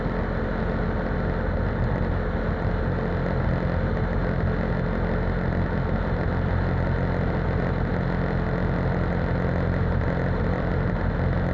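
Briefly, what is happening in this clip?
ATV engine running steadily under throttle while riding along a gravel trail.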